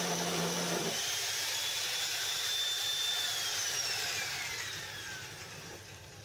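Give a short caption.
Angle grinder fitted with a long spindle sanding drum running at full speed and sanding a wooden board, a steady high whine that sits a little lower in pitch while the drum is pressed into the wood.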